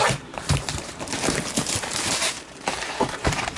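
Box cutter slicing through the shrink-wrap on a cardboard trading-card box, then the plastic wrap crinkling and tearing as it is pulled away, with a few light clicks near the end.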